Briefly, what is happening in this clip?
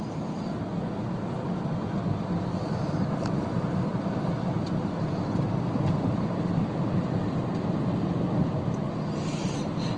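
Steady low rumble of a car's engine and tyres on asphalt, heard from inside the cabin while driving slowly.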